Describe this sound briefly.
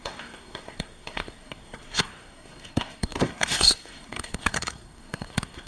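Handling noise as a crashed tiny-whoop FPV drone is picked up and set down on the floor.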